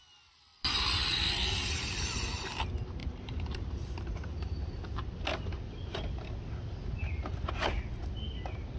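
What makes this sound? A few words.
power saw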